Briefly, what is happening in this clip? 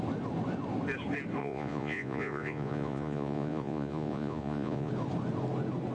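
Police patrol car driving at high speed, with a steady engine, road and wind noise in the cabin.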